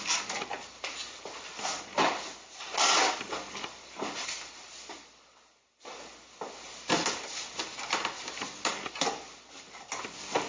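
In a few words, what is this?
handling noise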